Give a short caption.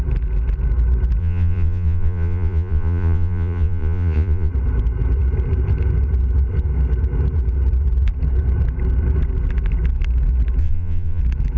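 Wind buffeting the microphone of a bicycle-mounted action camera on a fast road-bike descent: a loud, steady rumble, with scattered small clicks and rattles from the road surface.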